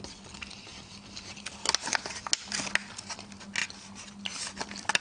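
Eating sushi rolls: soft chewing with scattered small clicks and scrapes of wooden chopsticks against plastic sushi trays.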